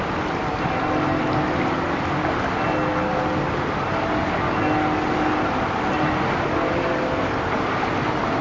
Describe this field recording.
River flow and funeral bells in the distance. Tech Note : Sony PCM-D100 internal microphones, wide position.